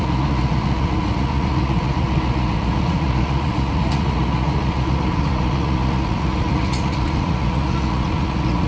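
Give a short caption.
Truck-mounted crane's engine running steadily at idle.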